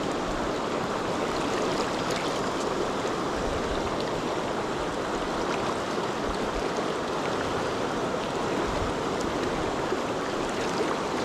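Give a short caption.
A river riffle: shallow rapids rushing steadily, with a few faint, short clicks now and then.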